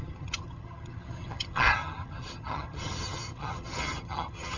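A person's short, breathy mouth noises, several of them in the second half, while a cooked lobster tail is worked apart by hand; a light click about half a second in, over a steady low rumble.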